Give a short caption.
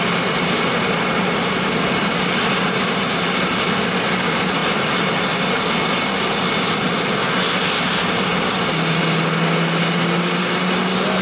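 Turbofan engines of KAI T-50B Golden Eagle jets running on the ground: a steady jet roar with a constant high whine.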